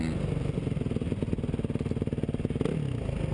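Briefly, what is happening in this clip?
Motocross dirt bike engine revving hard and repeatedly rising and falling in pitch as the rider accelerates, shifts and backs off around the track, heard close up from the rider's seat.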